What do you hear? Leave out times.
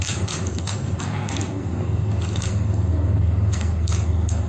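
A plastic 3x3 Rubik's cube being turned by hand: irregular flurries of clicks and clacks as its layers are twisted.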